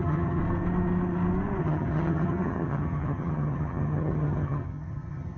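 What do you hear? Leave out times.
Sequre 1800kv brushless outrunner motor and drivetrain of a Traxxas TRX-4 RC crawler running under throttle.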